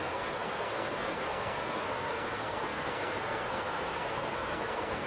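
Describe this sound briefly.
Sirius hybrid rocket engine firing steadily during a static test: a loud, even rush of exhaust noise that holds the same level and character throughout, with no change in pitch.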